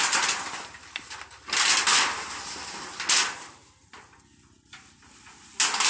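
Rusty corrugated metal roofing sheet being pulled off a shed roof and flexed, scraping and rattling in several loud bursts: at the start, about two seconds in, briefly past three seconds, and again near the end.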